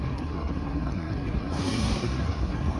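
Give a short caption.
Steady city street traffic noise from passing cars.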